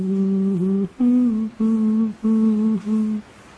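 A man humming a wordless tune close to the microphone: one long held note, then four shorter notes with brief breaks between them, stopping a little over three seconds in.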